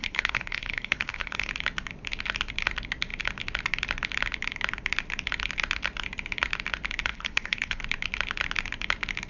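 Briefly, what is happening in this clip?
Typing on a mechanical keyboard with Krytox-lubed Neapolitan tactile switches on a POM plate, under GMK keycaps: a dense run of key clacks.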